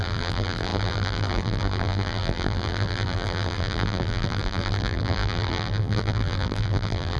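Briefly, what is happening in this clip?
Motorboat running steadily at speed across a river: a constant low engine drone under an even rush of wind and water.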